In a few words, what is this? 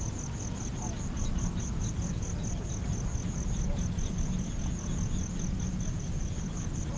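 insect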